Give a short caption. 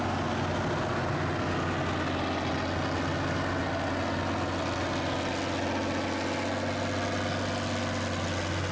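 Tatra 8x8 trial truck's diesel engine running hard under load as the truck crawls through mud and up a slope.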